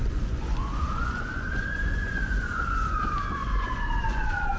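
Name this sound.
siren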